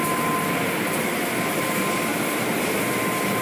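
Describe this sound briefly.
Automatic car wash working on the car, heard from inside the cabin: a steady wash of water spray and machinery noise.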